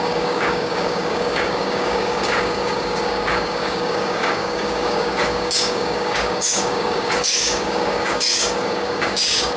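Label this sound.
sawmill machine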